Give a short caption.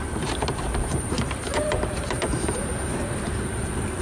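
Scattered light clicks and rustling of hands working behind a car's headlight housing, handling the LED headlight bulb and its plastic fittings, over a steady low rumble.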